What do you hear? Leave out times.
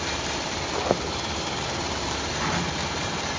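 Automatic band saw log-cutting machine for toilet paper and kitchen towel rolls: a quiet hum.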